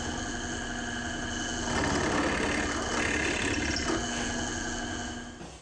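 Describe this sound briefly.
Drill press motor running steadily.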